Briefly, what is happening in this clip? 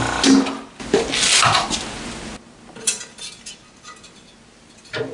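De-airing pug mill running with a steady electric hum, a few knocks sounding as clay is pressed into its hopper.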